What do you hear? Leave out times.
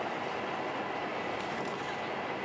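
Scania L94UB bus heard from inside the saloon while under way: a steady engine and road drone with rattling from the body and interior fittings, the thrash the bus is known for.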